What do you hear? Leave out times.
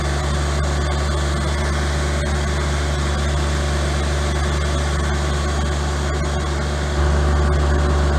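John Deere 2025R compact tractor's three-cylinder diesel engine running steadily.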